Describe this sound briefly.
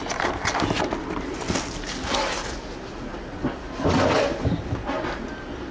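Trading card pack wrappers crinkling and tearing as packs are opened by hand, with scattered crackles and clicks of handling.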